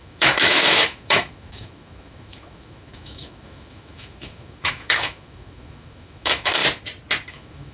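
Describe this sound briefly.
Euro coins clinking as they are sorted out of a palm by hand.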